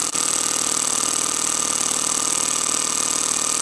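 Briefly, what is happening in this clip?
Toyan FS-S100 single-cylinder four-stroke nitro model engine running steadily on the bench while its carburettor is adjusted by hand.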